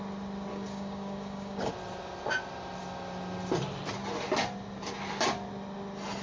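Electric motor of a fly ash brick machine's hydraulic unit running with a steady hum. From about one and a half seconds in, half a dozen sharp knocks come from the machine as it is worked by hand.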